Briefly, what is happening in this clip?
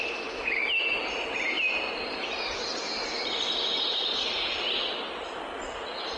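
Birds chirping in short, repeated calls that come in several clusters over a steady background hiss.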